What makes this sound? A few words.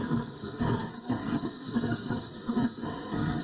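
gas torch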